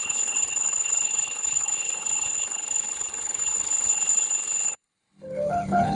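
Twin-bell mechanical alarm clock ringing continuously, a steady high metallic jangle of the hammer striking the bells, which cuts off suddenly about four and a half seconds in.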